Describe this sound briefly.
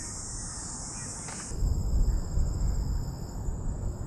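Steady high-pitched chorus of insects in summer grass.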